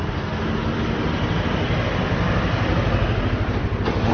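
A steady low motor rumble with a fast, even pulse, like a running engine; a short voice sound about four seconds in.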